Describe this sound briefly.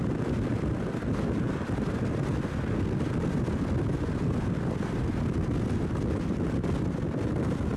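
Car driving on the highway.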